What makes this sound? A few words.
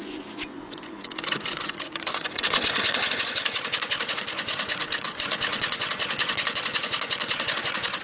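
sewing machine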